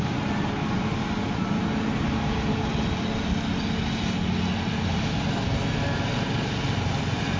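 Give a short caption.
Diesel engine of heavy earthmoving equipment running steadily under load.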